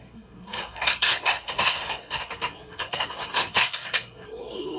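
Plates and cutlery clattering as dishes are handled and set down: a quick run of sharp clinks and knocks, a short pause, then a few more near the end.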